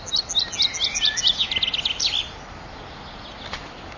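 A songbird sings one phrase of high, quick repeated notes that speed up into a trill and stop about two and a half seconds in.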